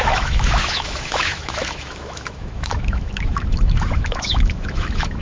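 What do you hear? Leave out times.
Shallow water splashing and sloshing, with many short irregular splashes.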